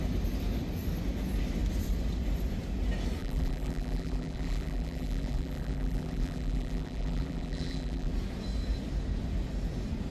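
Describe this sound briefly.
Freight train boxcars rolling past on the track: a steady, low-pitched noise of steel wheels on rail that does not let up.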